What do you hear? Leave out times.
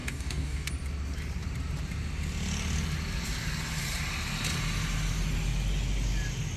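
Engine and road noise of an RV heard from inside its cab while driving slowly through town: a steady low rumble that swells and eases.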